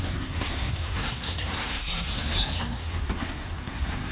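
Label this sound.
bird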